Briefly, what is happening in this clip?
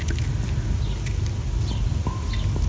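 Budgerigars pecking and husking seed from a palm: many small, irregular clicks and crackles of beaks on seed, over a low steady rumble.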